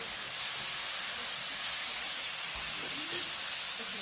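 Meat sizzling steadily in a hot sukiyaki pan as it grills in the first stage of sukiyaki.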